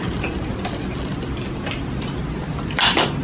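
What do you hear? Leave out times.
Handling of a thin plastic water bottle.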